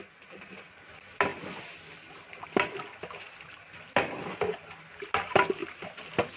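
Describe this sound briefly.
Chicken pieces tipped from a metal bowl into a large aluminium pot of broth.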